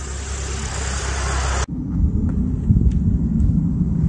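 Light aircraft on the runway: a rushing engine noise that grows steadily louder. About two seconds in it cuts off suddenly and gives way to a low, uneven rumble.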